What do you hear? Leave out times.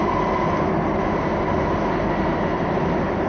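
Madrid Metro Line 2 train running through a tunnel, heard from inside the car.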